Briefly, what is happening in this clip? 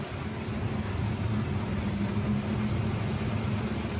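Steady cabin noise of a car driving in heavy rain: a low, even engine and tyre hum under a constant hiss of rain and wet road.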